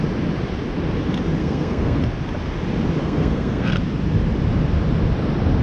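Steady rush of a waterfall and fast river water, with wind buffeting the microphone. A brief high chirp about four seconds in.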